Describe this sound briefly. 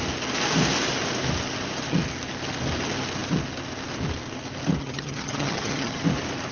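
Heavy storm rain pelting a car's windshield and roof, heard from inside the car as a dense, steady hiss.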